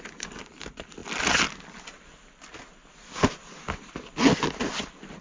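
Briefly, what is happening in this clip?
Intermittent handling sounds of filleting a small perch with a knife on a plastic cutting board: scraping and cutting, rustling, and scattered knocks.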